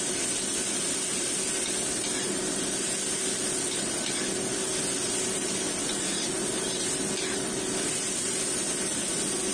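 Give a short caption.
Diced vegetables and rice sizzling in a hot wok while a metal spatula stirs and scrapes through them, a steady frying hiss.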